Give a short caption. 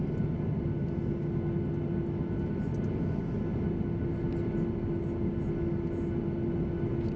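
Boeing 737-800's CFM56-7B turbofan engines running at low power while the airliner taxis, heard inside the cabin over the wing: a steady rumble with a steady hum on top.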